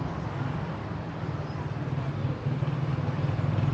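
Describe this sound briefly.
Steady road traffic noise in slow, congested city traffic: a continuous low engine hum with the rush of nearby cars.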